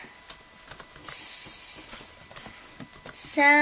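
Light typing on a computer keyboard, a few scattered key clicks, with a brief hiss about a second in. Near the end a child's voice starts humming one steady note, the loudest sound here.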